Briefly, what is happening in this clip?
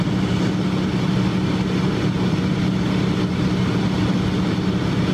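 Steady drone of a de Havilland Canada DHC-2 Beaver seaplane in cruise, heard from inside the cabin.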